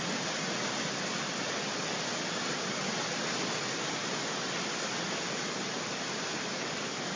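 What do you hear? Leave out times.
Waterfall in spring high water cascading over boulders: a loud, steady rush of white water with no let-up.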